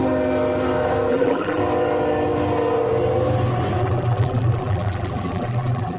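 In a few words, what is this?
train horn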